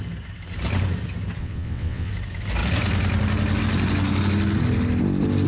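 Steady low engine rumble of street traffic, growing louder about halfway through. Low bass notes come in near the end.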